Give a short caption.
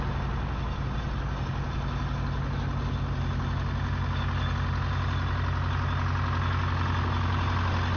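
Two Oliver tractors' diesel engines idling steadily together.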